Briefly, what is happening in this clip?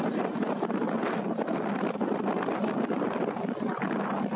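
Steady rush of wind buffeting the microphone on a moving motorcycle, mixed with engine and road noise.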